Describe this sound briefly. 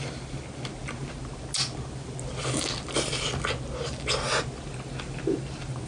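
Mouth sounds of people biting into and chewing large fresh strawberries: scattered wet smacks and short clicks.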